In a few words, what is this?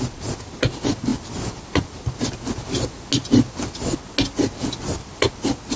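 knife sharpening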